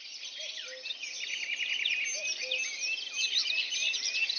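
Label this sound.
songbird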